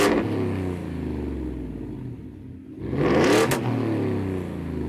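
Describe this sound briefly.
Ford F-150's 5.0L Coyote V8 heard through its exhaust.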